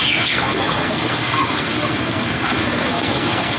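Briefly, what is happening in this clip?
Shallow water sloshing and dripping as a hand net scoops pangas fingerlings and tips them into a plastic basin, with a low steady hum underneath.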